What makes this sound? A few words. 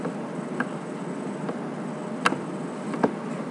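mouse click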